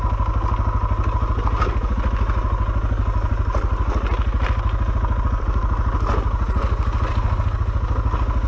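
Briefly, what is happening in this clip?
Dirt bike engine running steadily under throttle while riding over a rocky trail, with frequent knocks and clatter from the bike bouncing over stones.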